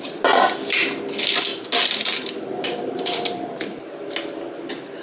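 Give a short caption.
Kitchen prep sounds.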